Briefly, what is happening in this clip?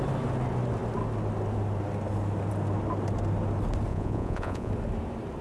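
Car engine running at road speed, its note rising and falling with the revs, over tyre noise on a wet road.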